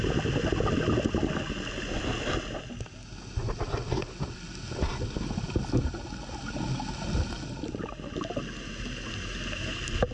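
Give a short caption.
Underwater noise picked up by a diver's camera: a steady rumble and gurgling of water and air bubbles.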